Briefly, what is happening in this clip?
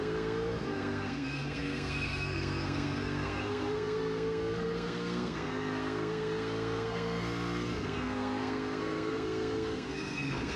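MARC Car race car engine heard from the cockpit at racing pace, revving up through the gears in repeated rising steps with quick upshifts, and falling away a few times under braking and downshifts.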